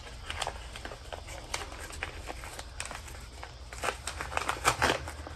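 Mail parcel packaging being opened by hand: scattered crinkling and rustling crackles, busier near the end.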